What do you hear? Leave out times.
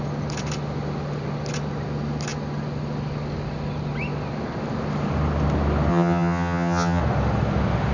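Two Victorian Railways T-class diesel-electric locomotives.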